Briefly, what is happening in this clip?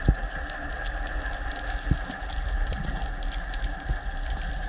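Underwater sound picked up by a diver's camera: a steady mechanical hum holding two pitches, with scattered faint clicks through the water.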